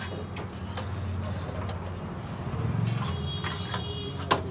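Metal baking trays and a long-handled oven peel clicking and knocking at a brick bread oven, with a louder knock near the end, over a steady low hum.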